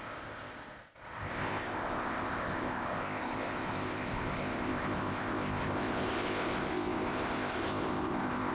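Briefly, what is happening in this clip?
Outdoor road-traffic noise.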